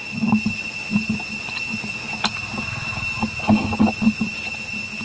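Outdoor ambience: a steady high-pitched drone with a fainter, higher tone above it, under scattered soft rustles and thumps, which bunch together and are loudest about three and a half seconds in.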